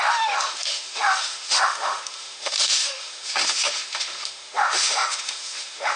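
Wooden boards being handled and shifted on the ground: a few sharp knocks and clicks, the loudest about three seconds in.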